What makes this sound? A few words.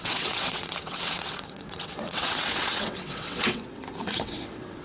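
plastic bag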